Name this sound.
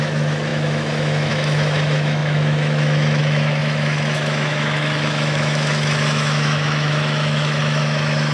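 tractor engine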